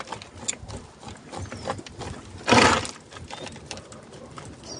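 Metal bonsai root hook scratching and scraping loose potting soil off a hornbeam's root ball: a run of small scratchy rasps, with one louder scrape near the middle.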